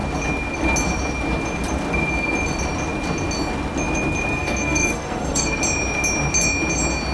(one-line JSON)
{"title": "Utena, Lithuania, balcony, rain", "date": "2012-08-10 14:50:00", "description": "rain in my balcony (if somebody would like to drop a bomb - it's right here) and happy chimes", "latitude": "55.51", "longitude": "25.59", "altitude": "122", "timezone": "Europe/Vilnius"}